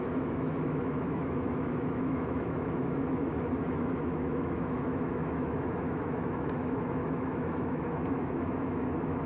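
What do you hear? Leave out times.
Steady roar of a jet airliner in flight heard inside the cabin: engine and airflow noise.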